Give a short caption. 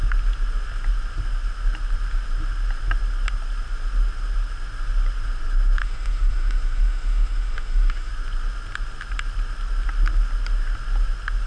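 Steady low wind rumble on the camera microphone over the swish of water along the hull of a Hobie Tandem Island sailing kayak under way, with scattered light clicks.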